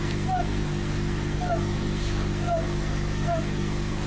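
Frogs calling in the background: short, slightly falling chirps about once a second, faint over a steady low hum.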